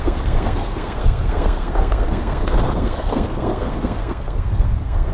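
Dog swimming through marsh water, splashing irregularly as it paddles, with wind rumbling on the microphone.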